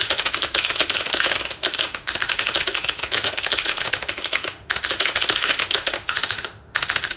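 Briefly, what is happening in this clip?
Fast, continuous typing on a mechanical keyboard with Kailh BOX Jade clicky switches and MT3 PBT keycaps in an all-aluminium ID80 case: a dense stream of sharp key clicks.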